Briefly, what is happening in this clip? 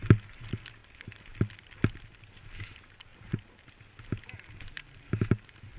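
A rider sliding down packed snow, heard from a GoPro: a steady scraping hiss of the skis or board on the snow over a low wind rumble on the microphone.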